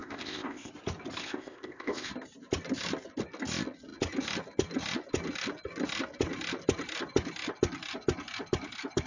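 1917 Fairbanks Morse 3 hp single-cylinder throttle-governed gas engine catching and running just after being started on the choke, a sharp exhaust bang about three to four times a second. The bangs begin suddenly at the start.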